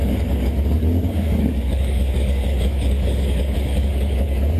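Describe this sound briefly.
Chevrolet Caravan drag car's engine heard from inside the cockpit.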